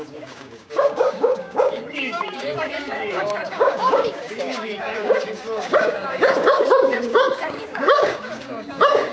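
A group of people talking over one another while a dog barks repeatedly, starting about half a second in.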